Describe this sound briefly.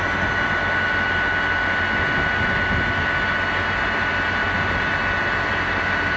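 A heavy vehicle's engine running with a backup-warning beeper.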